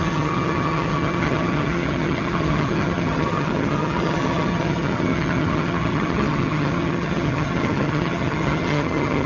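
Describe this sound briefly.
Caterpillar IT28 wheel loader's diesel engine running steadily under load as it plows snow, heard from inside the cab, with whining tones that drift slowly up and down in pitch.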